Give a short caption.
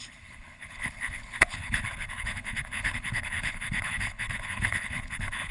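Rustling and rumbling noise on a body-worn camera as its wearer walks along a city street, loudest in two stretches.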